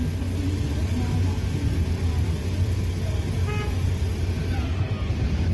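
Refuse truck engine running steadily, a loud low rumble.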